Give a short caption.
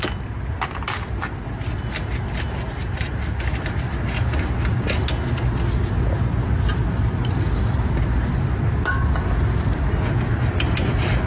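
Metal clinks and taps of a socket and axle nut being handled and turned by hand on the front axle shaft.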